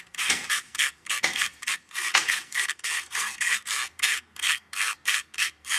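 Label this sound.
spoon on sieve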